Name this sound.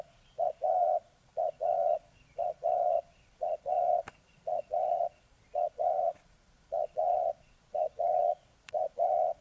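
dove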